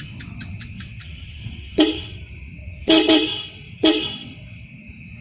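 Motorcycle horn on a Suzuki Raider 150 sounding four short beeps: one about two seconds in, a quick double a second later, and a last one about a second after that.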